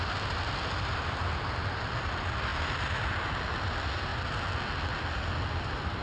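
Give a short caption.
RS-25 liquid-hydrogen rocket engine firing at full run on a ground test stand: a steady, unbroken rushing noise with a heavy deep rumble underneath.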